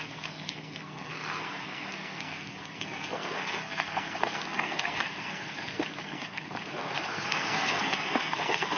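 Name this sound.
waves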